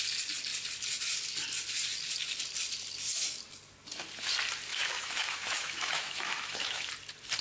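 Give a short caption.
A gloved hand mixing seasoned duck bulgogi meat with onion and green onion in a stainless steel bowl: wet squishing and rustling.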